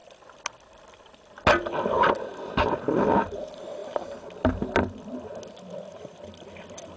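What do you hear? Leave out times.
A scuba diver's exhaled bubbles gurgling and crackling, recorded underwater.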